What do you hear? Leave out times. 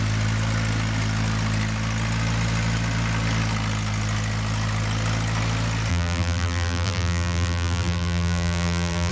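1952 Ferguson TEA 20's petrol four-cylinder engine running steadily under load while the tractor pulls a mounted plough through the soil, its engine speed dipping and recovering slightly a few times.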